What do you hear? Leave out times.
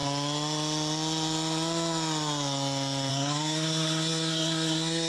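Two-stroke Husqvarna chainsaw in a chainsaw mill, running at full throttle under load as it rips a log lengthwise.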